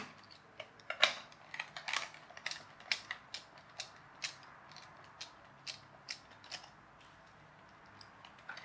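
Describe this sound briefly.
Precision screwdriver working screws out of the plastic underside of a toy RC car: irregular light clicks and scrapes of the metal tip and plastic as the car is turned in the hand.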